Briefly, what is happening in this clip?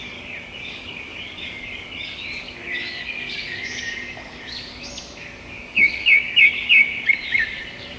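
Songbirds chirping and singing.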